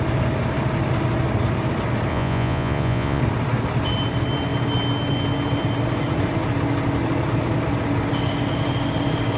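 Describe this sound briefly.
McNeilus concrete mixer truck's diesel engine running steadily while the drum turns.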